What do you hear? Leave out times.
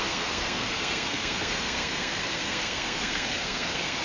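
Waterfall's rushing water, a steady, even noise that does not change.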